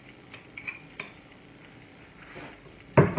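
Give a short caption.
Metal fork mashing soft butter in a ceramic bowl, clicking and scraping against the bowl in quick repeated strokes.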